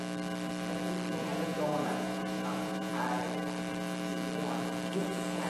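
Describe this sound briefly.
Steady electrical hum, several even tones held without change, with faint, indistinct speech in the room now and then.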